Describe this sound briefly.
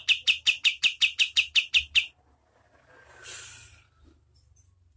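Kapas tembak bulbul singing its rapid 'tembakan'.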